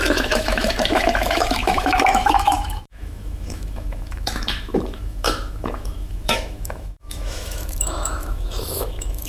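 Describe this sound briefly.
Water poured from a plastic bottle into a glass.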